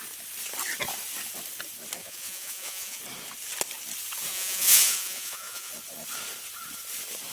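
Dry straw rustling and crackling as armfuls are carried in and dropped, with a louder rush about five seconds in, mixed with grunts from a sow nosing through the bedding.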